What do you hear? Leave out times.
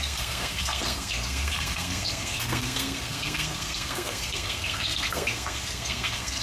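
Meat broth dripping and splashing softly as thin flatbread sheets are dipped into a steel pot and lifted out, over a steady fine crackle with scattered light clicks.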